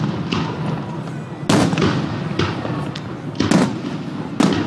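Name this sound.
fireworks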